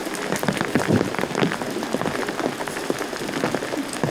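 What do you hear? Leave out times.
Heavy rain falling.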